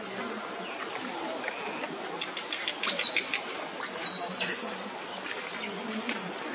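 A steady high insect hum. A short run of faint clicks comes about two and a half seconds in, and short high chirps follow around three and four seconds in; the second set of chirps is the loudest sound.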